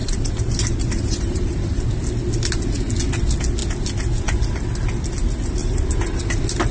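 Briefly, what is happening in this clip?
Virginia opossum chewing and smacking on wet cat food and sour cream: a faint, irregular run of small wet clicks over low background noise.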